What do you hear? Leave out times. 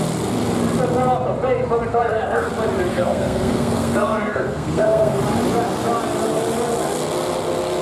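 Demolition derby cars' engines running hard at steady revs.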